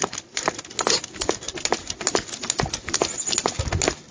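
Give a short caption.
Jump rope skipping on pavement: quick, steady clicks of the rope slapping the ground and the landings.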